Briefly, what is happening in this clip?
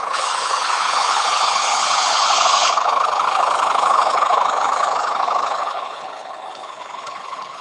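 Class 20 diesel engine sound from an ESU hifi sound decoder, played through the small speaker of a Bachmann model locomotive. The engine note grows steadily louder as the model runs toward the camera.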